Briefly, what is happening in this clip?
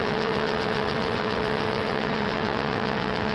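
Gravity separator running loaded with palm kernels and shells: a loud, steady machine hum with a constant whine on one note. Under it is a dense, even hiss of kernels and shell pieces rattling across the vibrating, air-blown deck.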